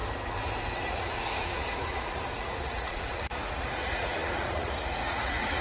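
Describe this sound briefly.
Jet aircraft noise.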